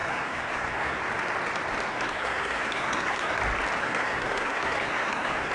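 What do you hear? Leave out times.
Audience applauding in a concert hall.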